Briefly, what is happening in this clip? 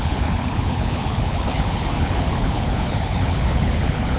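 Wind buffeting the microphone: a steady rushing noise with a deep rumble underneath.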